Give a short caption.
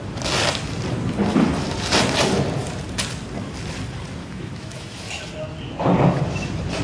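Tissue paper and plastic wrapping rustling in several short swishes as artworks are unwrapped by hand, over a steady low room hum.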